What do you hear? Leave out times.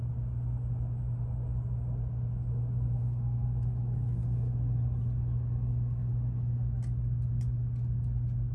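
Steady low rumble of a Shinkansen train running at speed, heard from inside the car.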